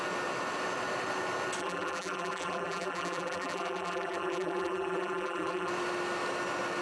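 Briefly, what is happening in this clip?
Steady hiss and hum of a desktop vacuum evaporator's pumping system while its chamber is vented.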